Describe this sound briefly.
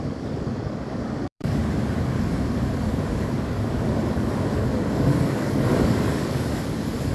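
Heavy surf breaking against a seawall and slipway, foaming seawater rushing across the ramp in a continuous wash.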